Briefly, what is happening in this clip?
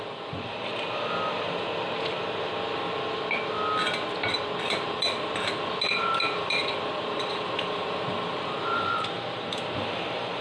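A spoon clinking and scraping against a bowl while eating.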